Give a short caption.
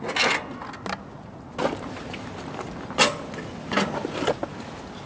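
Metal ash-scraper tool scraping and knocking ash out of a Winnerwell stainless-steel wood stove's firebox into a metal tray: irregular metallic clinks and scrapes.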